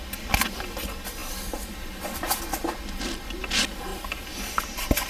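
Light clicks, taps and faint scrapes of hands handling a plastic scale model aircraft over a cutting mat, heard as scattered small knocks, over a faint steady hum.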